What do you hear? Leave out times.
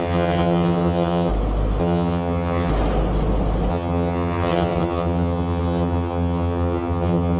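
Steady road and engine rumble inside a car cruising at about 30 mph.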